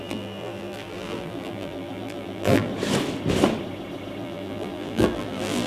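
A large fixed-blade knife slitting the packing tape on a cardboard box: several short scraping rips, the first about two and a half seconds in and more in the second half, with cardboard being handled between them.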